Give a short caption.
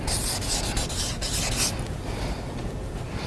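Marker pen writing on a paper flip chart: a series of short, faint scratchy strokes.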